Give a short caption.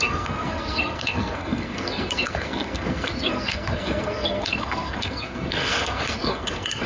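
Close-up eating sounds: chewing and many sharp clicks of chopsticks against a bowl. Behind them, chickens cluck and small birds chirp.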